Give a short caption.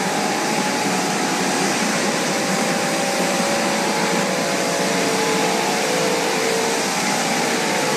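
Twin-screw food extruder production line running: a steady, loud mechanical hiss and hum with several steady motor tones held through it.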